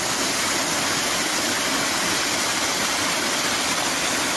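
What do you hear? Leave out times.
Steady rushing of a shallow, rocky stream as water pours over and around stones.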